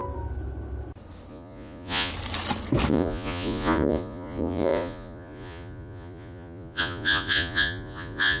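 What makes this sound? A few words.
kitchen utensils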